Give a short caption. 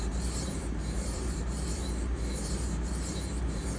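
Dalton 07 Militia knife blade being stroked across a wet 800-grit Venev bonded diamond sharpening stone.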